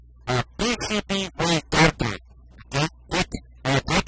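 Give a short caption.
A voice in short, rapid syllables over a low steady hum, not picked up as clear words.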